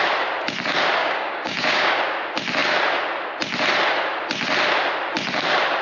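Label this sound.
pistol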